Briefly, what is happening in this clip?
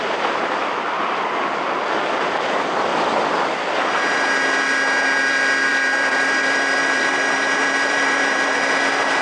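Wind rushing over the onboard camera microphone of a Multiplex EasyStar RC plane, swelling and fading as it glides.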